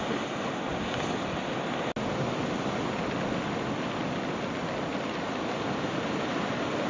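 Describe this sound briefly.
Sea surf washing against a rocky volcanic shore: a steady rushing of waves, with some wind.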